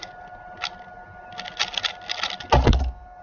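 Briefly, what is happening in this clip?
Plastic turning clicks of a stickerless QiYi Valk 3 3x3 speedcube being turned fast, in irregular rapid bursts of clacks.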